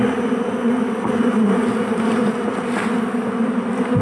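Many Asian honeybees (Apis cerana) buzzing in a steady hum around a hive box as the colony is being moved, with a few light knocks from the plastic box being handled.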